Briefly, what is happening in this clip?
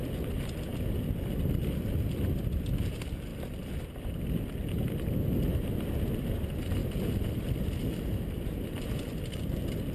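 Downhill mountain bike rolling fast over a dirt trail: a steady rumble of knobby tyres and wind rushing over the microphone, with a few sharp knocks as the bike hits bumps.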